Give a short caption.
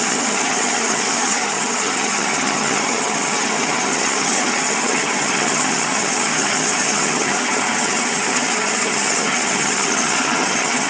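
Small bandsaw mill's blade sawing lengthwise through an Oregon white oak log: a loud, steady, high-pitched sawing noise.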